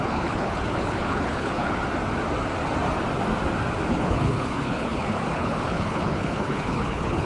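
Swollen, fast-flowing mountain river rushing over rocks: a steady, strong sound of whitewater.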